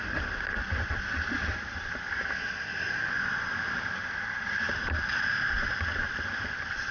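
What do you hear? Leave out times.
Shallow river water running steadily over a riffle, with a few short knocks and bumps scattered through.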